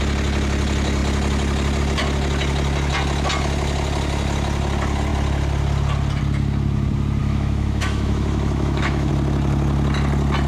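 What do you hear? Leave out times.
Big diesel-pusher motorhome engine (a Navigator coach) idling steadily with a constant low hum.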